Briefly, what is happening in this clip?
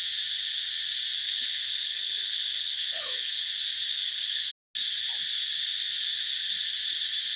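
Steady, high-pitched chorus of insects.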